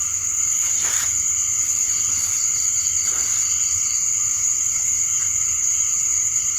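Night chorus of frogs and insects calling, with a steady high-pitched trill throughout and a pulsing call joining near the end. Faint rustles of a plastic sack being handled come through a couple of times.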